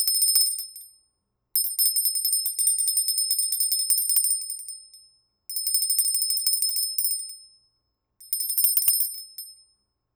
Sound effects > Objects / House appliances
BELLHand-Blue Snowball Microphone, CU Small, Metal, Philidelphia, Ringing Nicholas Judy TDC
A small metal 'Philidelphia' handbell ringing.
bell, Blue-brand, Blue-Snowball, hand, handbell, metal, ring, small